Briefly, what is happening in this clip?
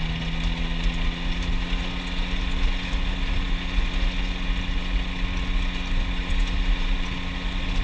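Ultralight aircraft's engine and propeller running at low throttle while taxiing.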